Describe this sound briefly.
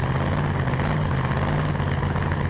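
Supercharged Top Doorslammer drag car's V8, heard from an onboard camera.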